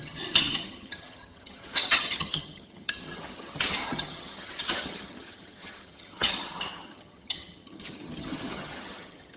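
Cutlery and crockery clinking and knocking: irregular sharp clinks of plates and utensils being handled, with quieter scraping between them.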